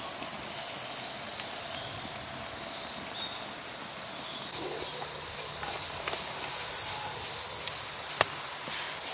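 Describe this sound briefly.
Insects trilling steadily at a high pitch, with a few sharp clicks of metal chopsticks against the aluminium mess tin.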